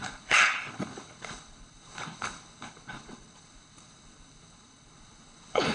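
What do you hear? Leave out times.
A man's breathless laughter.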